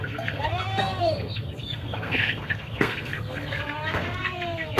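Black Australorp chickens calling in a coop: many overlapping drawn-out squawks that rise and fall in pitch, with a sharp knock near the end.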